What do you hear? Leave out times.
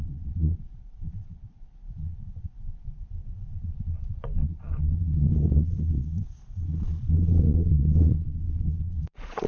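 Wind buffeting the microphone.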